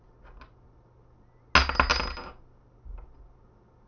Sound effects > Objects / House appliances
OBJKey-Blue Snowball Microphone, CU Antique, Drop, Pick Up Nicholas Judy TDC
An antique key dropping and picking up.
foley, Blue-Snowball, Blue-brand, key, antique, pick-up, drop